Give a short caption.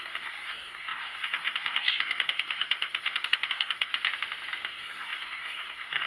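Schacht Sidekick spinning wheel running steadily while chain-plying yarn.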